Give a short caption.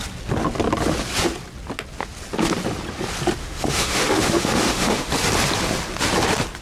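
Black plastic garbage bag rustling and crinkling as empty plastic bottles and firework rockets are pushed into it, with a few sharp clicks and knocks.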